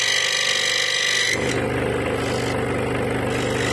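Scroll saw running and cutting into plywood, with a steady motor hum and a high whine from the blade. About a second and a half in the whine drops away and the saw runs more quietly, then the whine comes back near the end.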